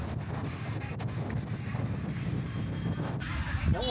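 Steady low rumble of wind buffeting the microphone, covering faint market background noise, with the higher sounds muffled until shortly before the end.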